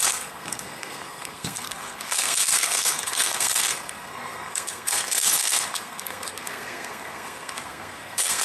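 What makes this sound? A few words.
puzzle cube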